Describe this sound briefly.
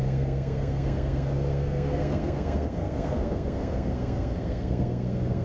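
BMW R1200GS flat-twin boxer engine pulling through the gears on a ride. Its pitch climbs with each acceleration and drops as it backs off, several times over, under a steady rush of wind noise on a helmet-mounted microphone.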